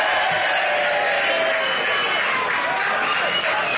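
Football crowd in a stadium shouting and cheering, many voices at once.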